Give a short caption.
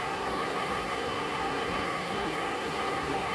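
Pressure washer running steadily, its pump motor humming with a few fixed whining tones over the hiss of the water jet rinsing foam off a car.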